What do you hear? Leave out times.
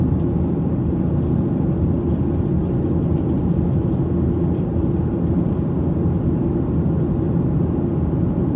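Steady cabin noise inside a Boeing 737-900ER in flight: a deep, even rumble of its two CFM56-7B27E engines and the airflow, heard from a window seat over the right wing.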